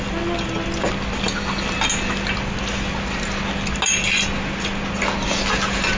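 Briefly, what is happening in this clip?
Eating by hand from steel dishes: scattered clicks and clinks of fingers against a steel plate and bowl, with soft chewing, over a steady low hum.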